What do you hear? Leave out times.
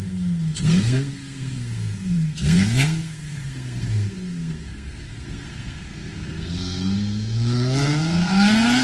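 Cars driving past on a city street, each engine's pitch sliding up and down as it goes by.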